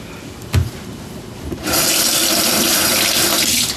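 Kitchen faucet turned on and running into the sink for about two seconds while a potato is rinsed under it, then shut off. A soft knock comes shortly before the water starts.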